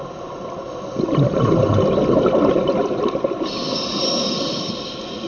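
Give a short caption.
Scuba diver breathing through a regulator underwater.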